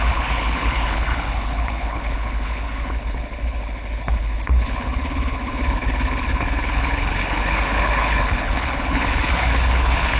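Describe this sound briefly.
Kawasaki KLR 650 single-cylinder dual-sport engine running under way, mixed with heavy wind rumble on the microphone.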